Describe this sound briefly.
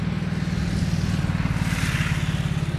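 A motor vehicle engine running with a steady low hum.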